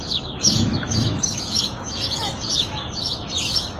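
Small birds chirping, a steady stream of short, high chirps several times a second.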